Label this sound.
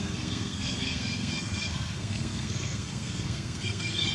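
animal calls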